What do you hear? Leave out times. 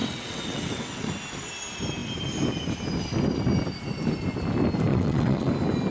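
Pilatus PC-12's Pratt & Whitney Canada PT6A turboprop engine spooling down after shutdown.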